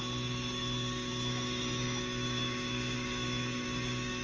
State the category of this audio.
Sound effects > Other mechanisms, engines, machines